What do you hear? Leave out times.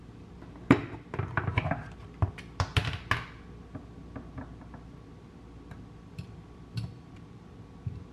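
Kitchen clatter of sharp knocks and clinks in a few clusters.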